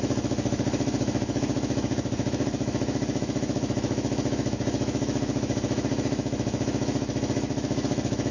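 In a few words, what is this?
motorcycle engine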